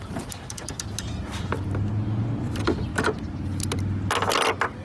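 Scattered clicks and clinks of a socket ratchet being handled around a car's headlight mounting bolts, with a short scraping rustle about four seconds in, over a steady low hum.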